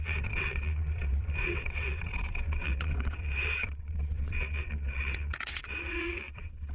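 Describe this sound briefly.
ATV engine running while the quad rides over a rough, muddy forest track, a steady low rumble.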